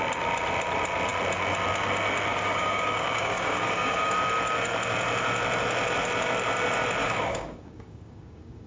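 Sailrite LSZ-1 Ultrafeed portable walking foot sewing machine sewing piping in a straight stitch at speed: a steady motor whine, rising slightly in pitch, over rapid, even stitch clicks. It stops abruptly about seven and a half seconds in.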